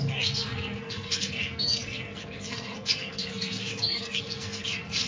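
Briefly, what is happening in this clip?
Small cage birds chirping busily and repeatedly.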